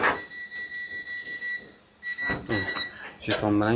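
Door-entry intercom reader beeping as a contactless key fob is held to it: a click, then one steady high beep of about a second and a half and a couple of shorter beeps, the signal that it has accepted the fob and released the door lock.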